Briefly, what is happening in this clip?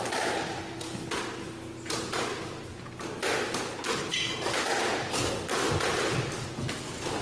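Squash rally.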